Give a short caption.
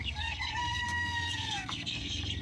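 A brooder full of half-grown chicks of mixed shamo, gamefowl and heritage breeds, peeping and chirping constantly over a steady low hum.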